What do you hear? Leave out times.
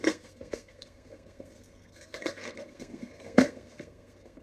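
A long cardboard shipping box being unpacked by hand: scattered rustling, scraping and crinkling of cardboard and packing, with a few sharp knocks.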